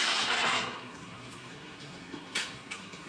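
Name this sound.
hiss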